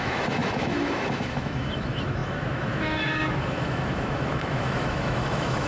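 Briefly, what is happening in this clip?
Diesel locomotive horns.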